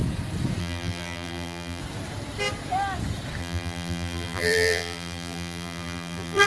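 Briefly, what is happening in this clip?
Golf cart horns honking.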